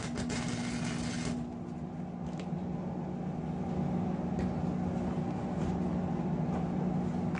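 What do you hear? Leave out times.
Arc welder tacking a steel chain link: two short crackles as the arc is struck.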